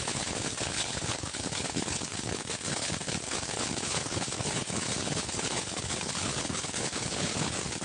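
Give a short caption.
Ground fireworks, spark fountains and crackling set pieces, going off together: a loud, continuous hiss packed with rapid sharp crackles and pops that never lets up.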